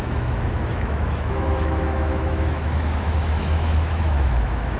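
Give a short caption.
Steady low rumble of road traffic.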